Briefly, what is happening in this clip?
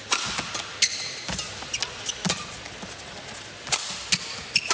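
Badminton rally.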